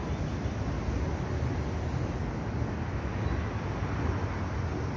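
Steady low rumble and hiss of railway station platform ambience, with no distinct events.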